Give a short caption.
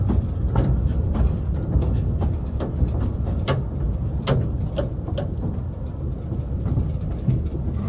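Narrow-gauge wood-fired steam locomotive heard from its footplate: a steady low rumble with scattered sharp clicks and knocks.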